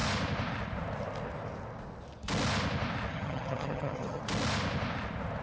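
Three shots from a Westley Richards .577 Nitro Express double rifle, about two seconds apart, each a heavy blast that rolls away in a long echo.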